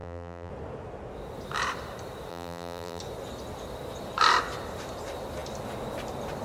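A crow cawing twice, about two and a half seconds apart, the second caw louder, over a steady low outdoor background.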